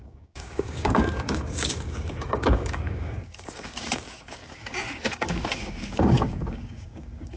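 Scattered clicks and knocks of handling inside a Mercedes W124's cabin: keys jangling and going into the ignition, with one louder thump about five and a half seconds in. The key is turned to switch the ignition on near the end, with the engine not yet running.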